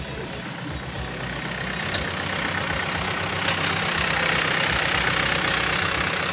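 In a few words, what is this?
tractor engine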